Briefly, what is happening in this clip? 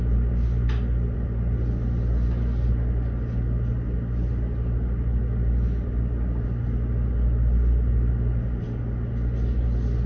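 Room tone: a steady low mechanical hum, with a few faint clicks scattered through it.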